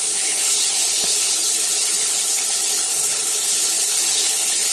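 Steak sizzling in a hot frying pan on a portable gas stove, a steady hiss that starts as the meat goes in. The pan is hot enough that the heat needs turning down.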